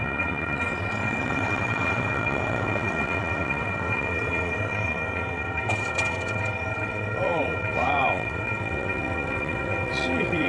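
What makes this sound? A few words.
crossing bell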